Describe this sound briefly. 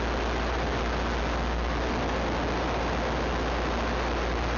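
Paramotor engine and propeller running steadily under a paraglider wing in flight, with loud wind rush on the microphone.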